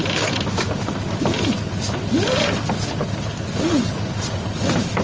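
Sailing yacht's lines creaking through the clutches and blocks while the mainsail is lowered for reefing. There are short squeaks that rise and fall in pitch every second or so, and a few sharp clicks, over a steady low rumble of wind and the running engine.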